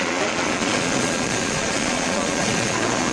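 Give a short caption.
Plastic injection moulding machine running with a steady machine hum and hiss.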